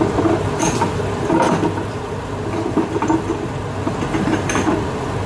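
Minced meat frying in a non-stick pan with a steady sizzle, broken by a few sharp clinks and knocks of kitchenware, the loudest about one and a half seconds in.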